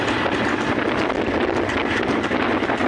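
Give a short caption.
Wind buffeting the microphone at speed, over a steady rattling clatter from a buffalo-drawn racing cart: hooves and cart wheels on the paved road.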